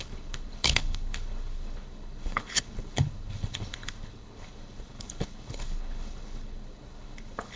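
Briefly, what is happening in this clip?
Trading cards and their packaging being handled: scattered taps and rustles.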